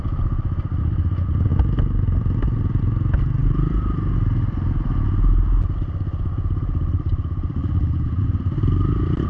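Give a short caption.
Motorcycle engine running steadily under way, with a low, uneven rumble and a steady whine.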